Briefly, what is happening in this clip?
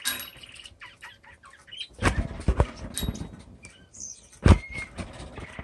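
Small cage birds giving short, high chirps.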